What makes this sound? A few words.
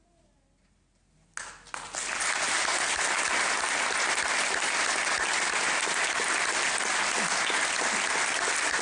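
applause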